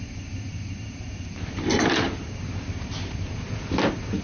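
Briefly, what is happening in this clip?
A steady low hum.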